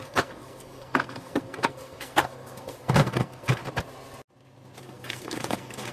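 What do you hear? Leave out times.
Restocking handling sounds: small plastic yogurt-drink bottles and a milk carton being set down into a plastic organiser bin and a fridge door shelf, making many light clicks, taps and knocks over a steady low hum.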